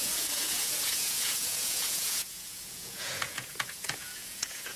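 Water gushing from a commercial stainless-steel sink faucet, a steady hiss that cuts off sharply after about two and a half seconds. Then a few scattered clicks of typing on a computer keyboard.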